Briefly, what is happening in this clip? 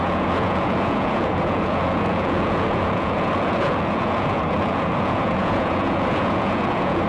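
Lishide crawler excavator's diesel engine running loud and steady under load as its hydraulic ripper tooth tears at a rock face.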